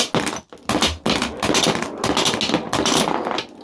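Battle B-Daman toy shooter firing glass marbles, followed by a rapid run of sharp clicks and clatter for about three and a half seconds as the marbles hit plastic bricks and rails and bounce and roll on a plastic tray.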